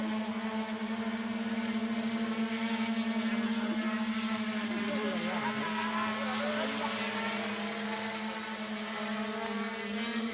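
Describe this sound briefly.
Electric motors and propellers of a radio-controlled VTOL drone plane humming steadily overhead.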